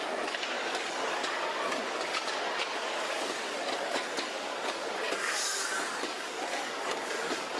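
Ice-arena din: a steady mass of crowd and rink noise, with frequent sharp clicks and clatter of hockey sticks and skates on the ice. A brief hiss rises over it about five and a half seconds in.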